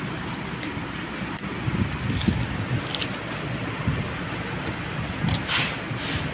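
Hands handling a paper invoice and a small cardboard earbuds box: a few short clicks and, near the end, two brief rustles, over a steady low rumble.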